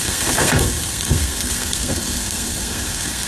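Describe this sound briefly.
Sliced red onions and garlic sizzling steadily in butter in a nonstick frying pan, stirred with a silicone spatula that gives a few short sharp knocks against the pan.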